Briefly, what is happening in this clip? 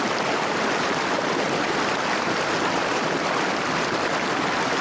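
Steady rushing of a fast-flowing river current, an even unbroken water noise.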